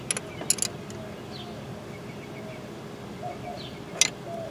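Small steel wrench clicking on the thermostat-housing bleeder screw as it is turned closed: a few sharp metallic clicks, a cluster about half a second in and the loudest near the end.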